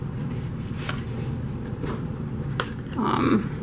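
Light clicks of plastic paint cups being handled and tipped, over a steady low hum. A short voice sound comes about three seconds in.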